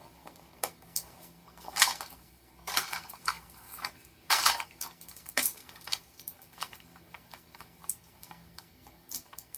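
Plastic toy capsule balls and small foil wrappers handled by hand as they are opened: irregular clicks and clacks of the plastic shell, with short crinkles of the wrappers, a few of them louder.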